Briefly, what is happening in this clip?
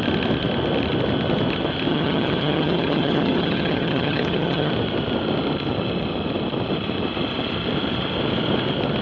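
Steady engine and wind/road noise from a vehicle cruising at about 55–75 km/h. A faint whine slowly rises and falls in pitch as the speed changes.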